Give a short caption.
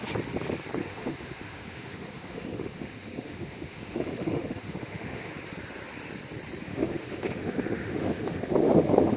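Wind buffeting the microphone: a low rumble that swells and eases in gusts.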